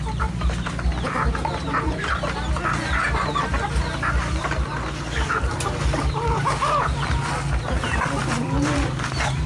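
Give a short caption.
A flock of chickens clucking while feeding.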